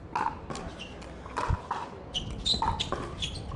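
Pickleball rally: paddles striking the plastic ball with sharp pocks, four times a little over a second apart, with short high squeaks in the second half.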